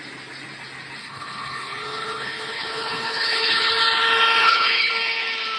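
N gauge model steam locomotive and freight wagons running past on the track. A small motor whines and the wheels hiss on the rails, growing louder as the train approaches, loudest about four and a half seconds in, then easing as the wagons go by.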